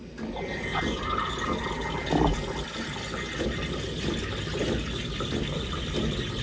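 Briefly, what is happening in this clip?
Breville espresso machine's steam wand frothing milk in a glass mug.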